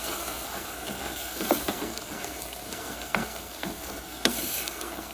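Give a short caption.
Vegetables sizzling in a metal pot as freshly added diced potatoes are stirred in with a wooden spatula, with several sharp knocks and scrapes of the spatula against the pot.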